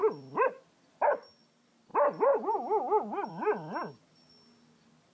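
Cocker spaniel howling, its pitch wavering up and down several times a second. A first howl ends about half a second in, a short single cry follows, and a second long wavering howl stops a little over three and a half seconds in.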